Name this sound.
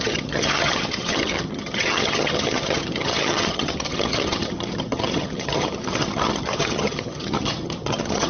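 plastic bag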